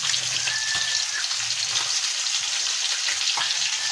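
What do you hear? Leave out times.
Pieces of fish frying in hot oil in a pan: a steady sizzle with fine crackles.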